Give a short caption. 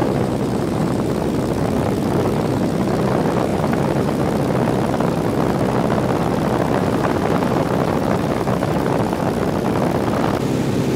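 Light plane in flight heard from inside the cabin: a steady drone of engine and airflow.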